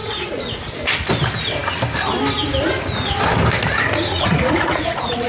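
Birds chirping in the background, many short calls throughout, with one dull thump about three and a half seconds in.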